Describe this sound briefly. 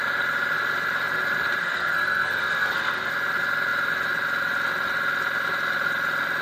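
Yamaha V Star 650's air-cooled V-twin engine pulling away.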